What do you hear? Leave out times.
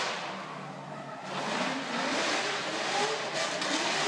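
Holden VE Commodore V8 on an XForce performance exhaust, revving up and down over and over as it drifts in circles, with its rear tyres spinning and squealing.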